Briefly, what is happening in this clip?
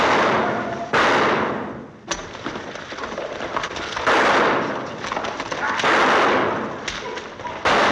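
Gunfire: about twenty shots fired in quick, irregular succession, each a sharp report with a trailing echo.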